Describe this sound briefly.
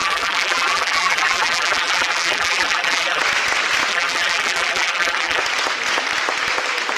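Audience applauding.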